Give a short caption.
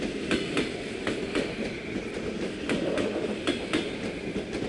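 An ED4M electric multiple-unit train passes close by as it pulls out of the station.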